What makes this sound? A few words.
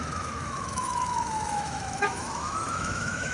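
siren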